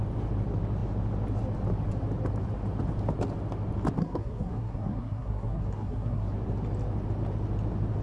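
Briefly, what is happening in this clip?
A steady low hum under constant background noise.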